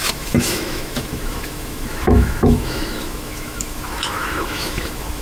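Pita bread being dipped into a bowl of baba ghanoush: a few soft knocks and handling sounds, one about half a second in and two close together a little after two seconds in.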